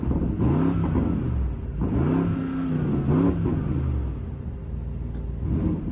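2024 Porsche Cayenne Turbo S's twin-turbo V8 exhaust in Sport Plus mode, revved at a standstill: about five throttle blips, each rising and falling in pitch, with a short pause in the middle.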